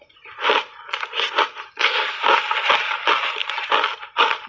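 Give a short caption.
Crunching and chewing of frozen shaved ice coated in matcha tea and milk powder.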